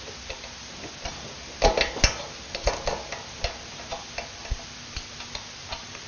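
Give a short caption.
Light metallic clicks and clinks of an AeroVee engine's rocker shaft and rocker arms being fitted by hand onto the cylinder head, with the pushrod measuring tool seating in a rocker arm cup.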